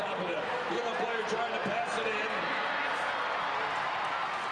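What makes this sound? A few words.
announcer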